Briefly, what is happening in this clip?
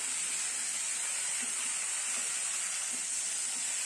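Cubed pumpkin sizzling in hot oil with spices in a frying pan, stirred with a metal spatula that scrapes the pan now and then.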